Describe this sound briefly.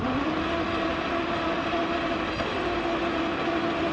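1947 Tatra 87's air-cooled overhead-cam V8 running at idle, its steady note broken by a few short quieter spells. Later on the pitch rises and falls with light blips of the throttle.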